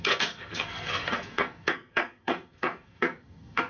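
Chopsticks clattering, then a quick run of sharp clicks, about three a second, that stops shortly before the end.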